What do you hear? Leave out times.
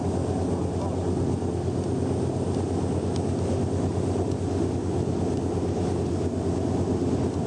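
A boat's engine running steadily, heard on board as an even drone, with wind noise on the microphone.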